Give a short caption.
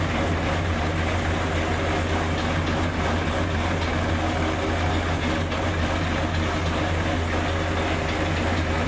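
Tractor-driven groundnut shelling machine (decorticator) running steadily while pods are fed into it, the tractor's engine driving it: a constant deep hum under a steady noisy whir.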